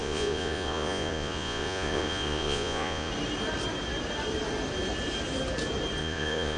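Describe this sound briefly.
Deutsche Bahn ICE train running slowly along the station track.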